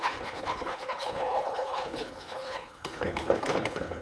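Metal fork scraping and stirring runny beaten egg in a non-stick frying pan, working it so the egg doesn't stick to the pan, which was not buttered. A dense run of scratching strokes, a brief pause about three seconds in, then a few more.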